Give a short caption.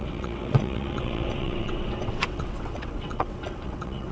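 Steady engine and road rumble inside a moving car.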